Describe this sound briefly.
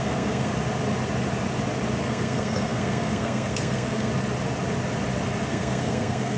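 Steady hum of a kitchen fan motor running.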